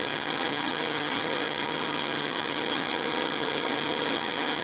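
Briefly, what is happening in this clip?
British Rail Class 92 electric locomotive standing powered up, with its pantograph raised: a steady electrical hum with fan noise.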